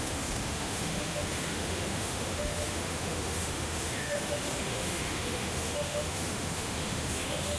Forest Ambience 1
A Simple forest Ambience recorded in Monte Gelato (Italy) during summer, using a Zoom H4n.